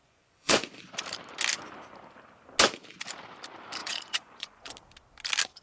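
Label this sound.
shotgun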